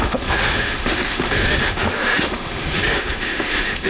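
Mountain bike rolling along a dirt singletrack: steady tyre noise on packed dirt and small stones, with scattered sharp knocks and rattles from the bike over bumps.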